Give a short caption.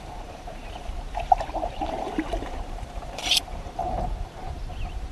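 Canoe paddled slowly through a reedy channel: soft water and paddle sounds, with a few short knocks and swishes.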